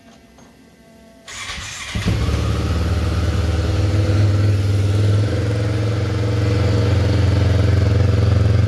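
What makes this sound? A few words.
engine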